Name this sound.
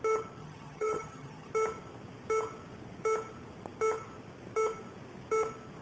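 laptop beep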